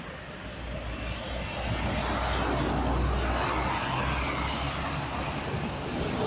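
Heavy tow truck's diesel engine running, a steady low drone that swells about one and a half seconds in and eases off toward the end.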